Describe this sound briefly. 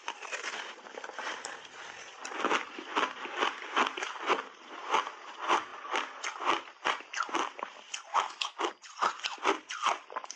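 Crunchy frozen ice being bitten and chewed into a close clip-on microphone.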